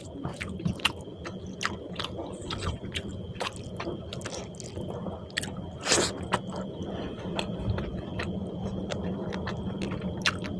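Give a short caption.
Chewing and wet mouth sounds of someone eating rice with puti fish curry by hand, with squishing as the fingers mix rice into the gravy and many small sharp clicks throughout.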